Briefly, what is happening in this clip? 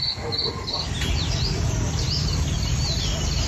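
Rural outdoor ambience: many short bird chirps over a thin, steady insect tone.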